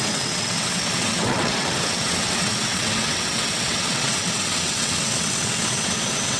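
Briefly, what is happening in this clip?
Drag-racing jet car's turbine engine running steadily.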